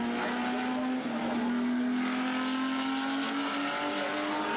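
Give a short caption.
A montage of race car engines at speed, a Lancia Delta rally car and a Porsche 917K among them, each revving up through the gears with the pitch climbing between upshifts. The clips cut abruptly from one car to the next.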